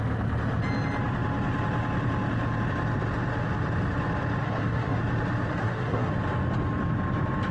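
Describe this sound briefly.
A motor vehicle's engine running steadily, broken into three stretches by two abrupt cuts.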